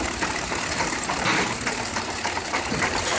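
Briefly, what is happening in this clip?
Diehl veneer splicer running steadily while it feeds a sheet of wood veneer through its splicing head, a continuous machine hum with rapid ticking.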